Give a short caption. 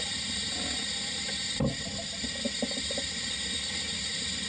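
Tap water running steadily into a utility sink as a dirt bike air filter is rinsed and scrubbed under the stream, with a few sharp knocks.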